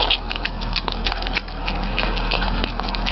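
A kitten eating moist cat food off concrete: quick, irregular wet chewing and smacking clicks, several a second.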